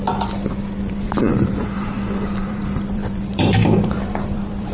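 A few short clinks and knocks of steel bowls and plates being handled while pani puri are filled and dipped, the loudest about three and a half seconds in, over a faint steady hum.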